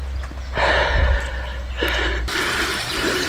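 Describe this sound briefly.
A hiker breathing hard on a steep uphill climb.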